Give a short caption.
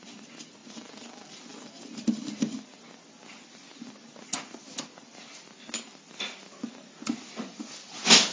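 Small clicks, scrapes and handling knocks of a screwdriver undoing the terminal screws on an angle grinder's switch as the wire leads are worked free.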